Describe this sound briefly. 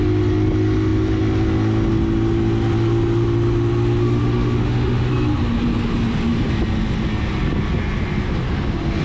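Brixton BX5 motorcycle engine running steadily under way, over a constant rush of wind and road noise.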